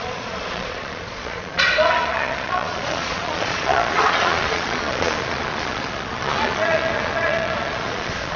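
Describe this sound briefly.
Ice hockey play in an indoor rink: three sharp cracks from the puck and sticks hitting the boards and ice.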